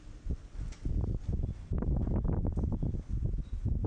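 Wind buffeting the microphone: an irregular low rumble that starts about a second in and carries on in ragged gusts.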